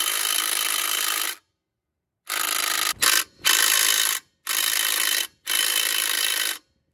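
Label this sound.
impact driver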